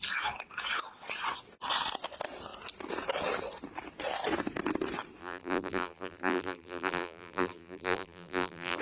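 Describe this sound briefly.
Close-up chewing of big chunks of refrozen freezer frost.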